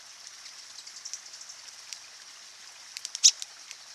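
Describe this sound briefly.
Shallow stream trickling steadily over rocks.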